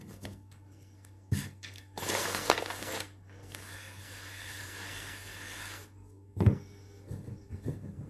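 Hands working pastry dough on a floured wooden board. A rubbing hiss as flour is swept across the board, then a sharp thump about six and a half seconds in, the loudest sound, as the dough is put down, followed by soft pats as the palms press it flat.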